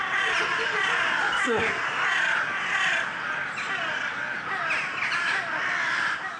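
A dense chorus of many birds calling at once, cut by a man's short shouts at the start and about two seconds in; the calling fades out about a second before the end.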